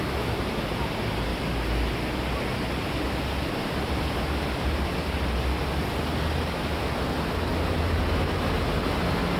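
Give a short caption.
Steady splashing of a plaza fountain's water jets.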